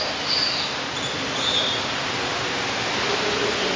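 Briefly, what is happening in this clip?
Steady rush of an indoor aviary waterfall.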